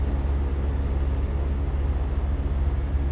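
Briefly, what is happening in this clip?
Agusta A109 twin-turbine police helicopter running on the ground with its rotors turning: a steady turbine and rotor drone with a strong low rumble and a few constant tones, no spool-up or lift-off.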